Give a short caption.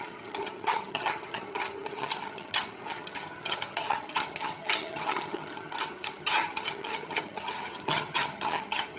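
Metal spoon scraping and clicking against a metal mesh strainer while pressing soaked tamarind pulp through it.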